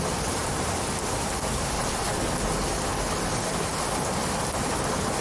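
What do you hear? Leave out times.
Steady rain.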